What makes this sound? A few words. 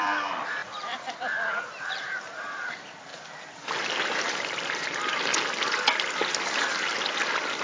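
simmering curry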